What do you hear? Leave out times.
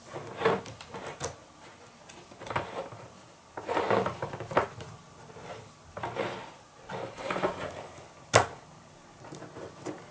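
Plastic K'nex rods and connectors clicking and snapping as they are pressed together by hand, in scattered sharp clicks with a few short bursts of rattling.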